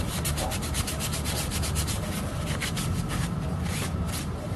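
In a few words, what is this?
paper towel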